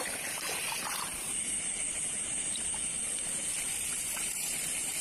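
Shallow rice-paddy water sloshing and trickling as someone wades and grabs in it for eels, over a steady high-pitched hiss.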